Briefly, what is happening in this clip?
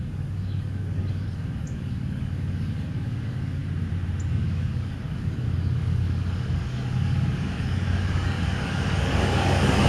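A passing car.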